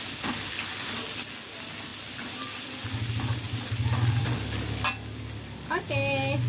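Winged beans sizzling in a steel wok while a metal spatula stirs and scrapes them, with scattered clicks of the spatula against the pan; the heat has just been turned off, so this is the sizzle left in the hot pan. A low steady hum comes in about halfway through, and a short voice sound is heard near the end.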